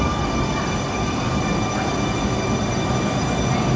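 Sydney Trains double-deck electric suburban train moving along the platform: a steady rumble of wheels on rail with a steady electric whine over it.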